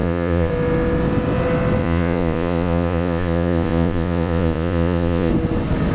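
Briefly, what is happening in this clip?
Yamaha MT-09's inline three-cylinder engine running at highway cruising speed through a replica Akrapovic aftermarket exhaust, mixed with wind and road rush.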